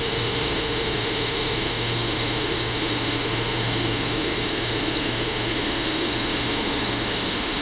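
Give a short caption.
Homemade band sawmill running.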